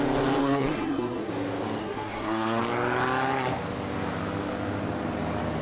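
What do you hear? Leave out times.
Kia K3 GT race car's 1.6-litre turbocharged four-cylinder engine accelerating past.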